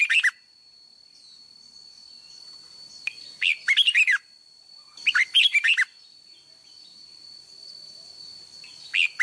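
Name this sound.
bulbul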